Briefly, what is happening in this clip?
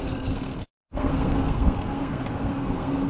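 Wind rushing over the microphone of a camera on a moving bicycle, with low road rumble and a faint steady hum.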